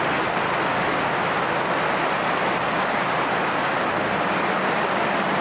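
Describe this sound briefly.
Steady rush of flowing stream water.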